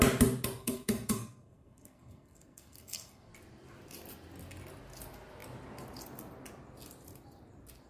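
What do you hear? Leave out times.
Knife and eggshell handling sounds from hard-boiled eggs.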